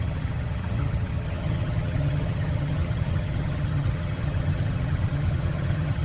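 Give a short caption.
Barford SX3000 swivel-skip site dumper's diesel engine running steadily just above idle.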